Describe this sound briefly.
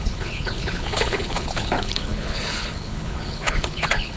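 Bare hand mixing and scooping rice vermicelli, rice and omelette in a stone bowl, with soft wet handling sounds and a few small clicks. Birds call now and then in the background.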